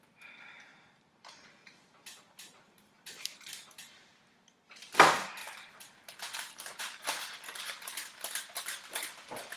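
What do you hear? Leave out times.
A kitchen knife cutting slits through the scaly skin of a large whole fish lying on crinkling aluminium foil: dense crackling in bursts.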